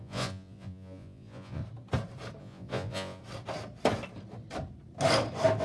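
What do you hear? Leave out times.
A VCR's top cover being worked back onto its chassis: an irregular string of clunks, knocks and scrapes as the casing is shifted and pressed into place.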